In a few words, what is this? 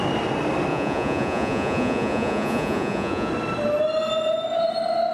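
subway train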